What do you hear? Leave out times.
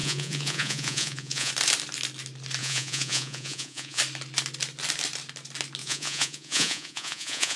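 Strips of thin clear plastic drill bags for diamond painting crinkling continuously as they are handled and turned over in the hands: a steady run of crackly rustles.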